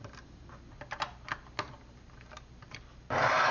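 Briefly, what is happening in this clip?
Plastic LEGO bricks being pressed and snapped together by hand: scattered small clicks.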